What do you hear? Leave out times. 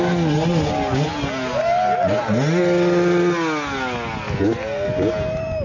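Dirt bike engine revving in repeated rises and falls as it is ridden over logs and rocks on a slick hard enduro course.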